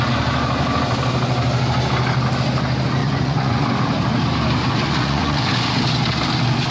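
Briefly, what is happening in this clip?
Portable drum concrete mixer's small engine running steadily at a constant pace.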